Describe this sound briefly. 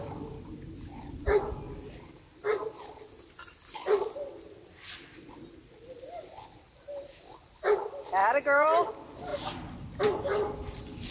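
A dog barking in short separate bursts.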